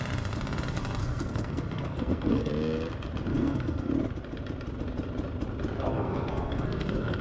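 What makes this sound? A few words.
dirt bike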